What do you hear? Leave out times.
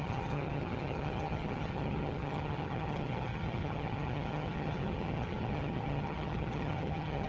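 Bicycle ridden at speed: a steady rush of wind and road noise, with a constant thin whine running through it.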